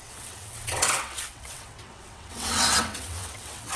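A round chainsaw file rasping through a Husqvarna roller file guide across a chain's cutter tooth, sharpening it. There are three strokes; the middle one is the longest and loudest.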